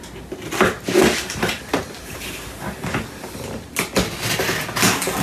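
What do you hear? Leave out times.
Utility knife slitting the packing tape on a cardboard laptop box, heard as a faint, irregular series of short scrapes and clicks as the blade and box are worked.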